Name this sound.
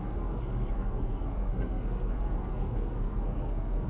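car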